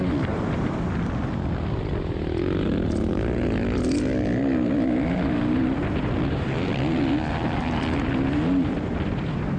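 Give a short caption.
Motocross motorcycle engines revving on the track, their pitch rising and falling with the throttle.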